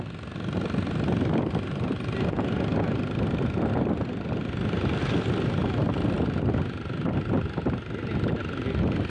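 Wind buffeting the phone's microphone in a continuous, fluttering rumble, with a vehicle engine running underneath.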